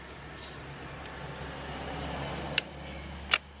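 Two sharp snips of hand clippers cutting the lid fastening of a plastic storage tote, under a second apart near the end, over a steady low rumble.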